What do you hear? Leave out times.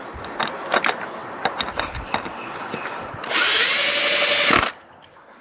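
Cordless drill driving screws into a boat's bow-mounted anchor bracket in several short runs. Each run starts with a rising whine as the motor spins up. The later runs are heavier and lower-pitched as the screws seat, with small clicks from handling between runs.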